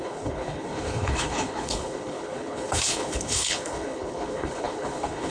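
A cast-iron axlebox is slid into the horn-block gap of steel locomotive frames for a test fit: soft rubbing of metal on metal and gloved hands, with two light metallic clicks about three seconds in, over a faint steady hum.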